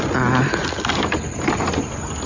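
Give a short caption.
Rickety bamboo footbridge clacking and creaking under footsteps: irregular knocks of loose bamboo poles shifting against each other.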